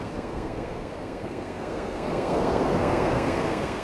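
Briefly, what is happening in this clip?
Ocean surf breaking and washing up a sandy beach.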